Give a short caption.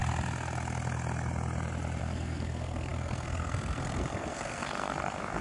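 A single-engine light airplane's propeller engine running at taxi power with a steady low hum.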